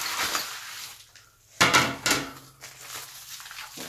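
Packaging rustling as a wrapped plastic protective plate is lifted out and handled, with a sudden knock a little under two seconds in, then quieter rustling.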